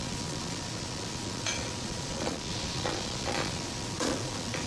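Light metallic clicks and taps, about six at irregular intervals, the loudest about four seconds in, as the bolts that come up from underneath a Kurt AngLock vise are fitted back in. A steady low hum runs underneath.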